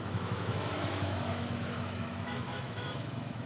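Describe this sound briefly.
Street traffic: motorcycles and other small vehicles passing one after another, each swelling and fading, over a steady low engine hum.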